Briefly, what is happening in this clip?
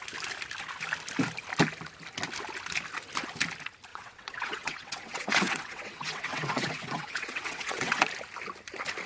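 Irregular splashing and trickling of shallow water as live fish thrash in a mesh fishing net and are scooped out by hand.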